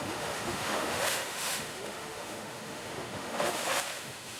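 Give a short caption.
Super Frying Pan Geyser erupting.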